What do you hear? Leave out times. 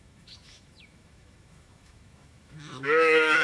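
Cows mooing.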